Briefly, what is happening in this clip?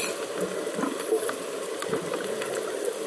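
Scuba diver breathing through a regulator underwater.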